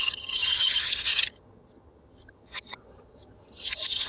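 Small buttons and pearl beads clattering in and against a plastic bowl and a glass bowl. One long clatter lasts about a second and a half, followed by a couple of light clicks and a shorter clatter near the end.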